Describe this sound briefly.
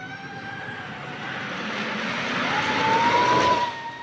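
An inflatable tube sliding down a rainbow dry slide.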